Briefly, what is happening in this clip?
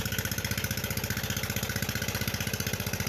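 Walk-behind power tiller's single-cylinder diesel engine running steadily as the tiller ploughs through deep paddy mud on cage wheels.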